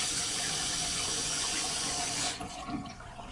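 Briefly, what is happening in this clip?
Water running from a tap into a sink.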